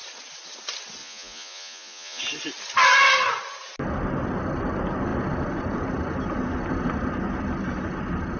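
A hissing, rustling stretch with a loud, high-pitched cry lasting under a second about two and a half seconds in, then an abrupt cut to the steady rumble of a car driving on a highway, heard through a dashcam.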